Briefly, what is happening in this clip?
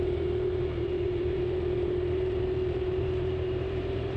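A motor vehicle's engine running steadily.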